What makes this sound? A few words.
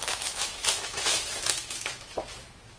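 paper packaging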